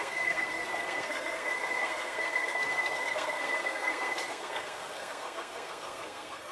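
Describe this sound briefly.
Laboratory double roller crusher running with a steady mechanical clatter and a high, steady whine.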